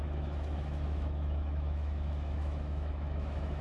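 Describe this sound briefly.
ALCo WDG-3A diesel locomotive idling close by, a loud, steady deep rumble.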